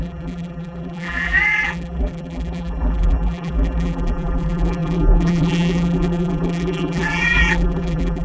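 A cat meowing during a stand-off with another cat: a drawn-out meow about a second in and another near the end, with a faint short one between. A low steady rumble sits underneath.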